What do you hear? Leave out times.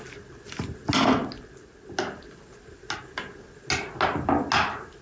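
Metal spoon clinking and scraping against a glass baking dish while stirring yogurt: scattered light knocks.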